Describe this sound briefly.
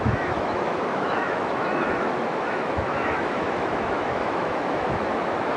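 Steady rushing of surf and wind.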